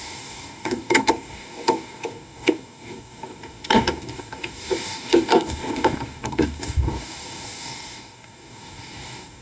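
Light irregular clicks and ticks of a screwdriver and wire ends working the small screws of a screw terminal strip as stepper-motor wires are fastened, the sharpest clicks about three and a half and five seconds in.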